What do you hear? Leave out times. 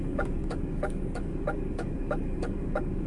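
Steady low rumble of a DAF truck's running engine heard from inside the cab.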